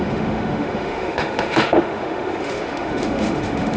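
Scissors snipping the corner off a small bag: a few quick cuts about one and a half seconds in.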